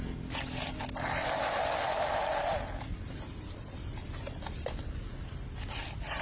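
A battery-powered toy triceratops's small motor and plastic gears whirring steadily for about a second and a half, after a few clicks. The buzz then stops.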